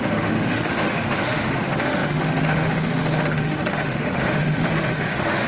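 Forklift truck engine running steadily: a low, even hum under a wash of noise.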